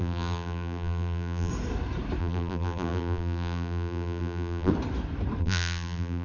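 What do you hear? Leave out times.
Rear-loading garbage truck's diesel engine running steadily, with knocks and clatter as recyclables are tipped from carts into the hopper.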